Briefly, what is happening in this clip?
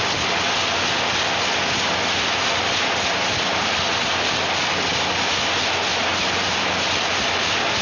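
Automatic wire nail making machine running: a loud, steady, dense mechanical clatter that does not let up.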